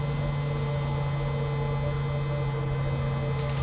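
A steady low hum with a few fainter steady higher tones over it, unchanging throughout.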